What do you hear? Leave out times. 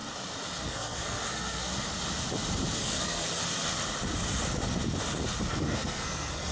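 Mitsubishi L200 pickup driving through shallow water, its engine growing louder as it approaches.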